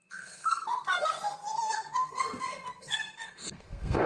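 A run of high, wavering whimpering cries, with one held longer in the middle; they start just after the beginning and stop shortly before the end.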